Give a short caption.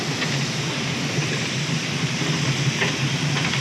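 Steady din of palm oil mill machinery.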